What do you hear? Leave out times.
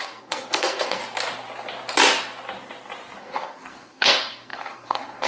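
Plastic clicks and knocks from a Nerf N-Strike Modulus blaster being handled and turned over while a screwdriver works at its battery tray cover.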